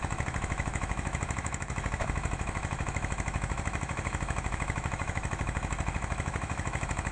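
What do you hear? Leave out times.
An engine running steadily, with a fast, even chugging pulse that keeps the same speed throughout.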